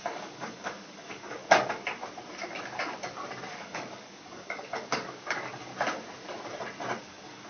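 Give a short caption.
Plastic model railway locomotives and wagons being handled on the track: irregular light clicks and taps.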